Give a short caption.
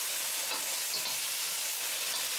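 Chopped tomato and green chili sizzling in hot olive oil with fried onion in a stainless steel kadhai: a steady frying hiss, with a metal spatula stirring and scraping against the pan.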